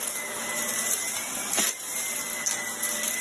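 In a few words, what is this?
vacuum cleaner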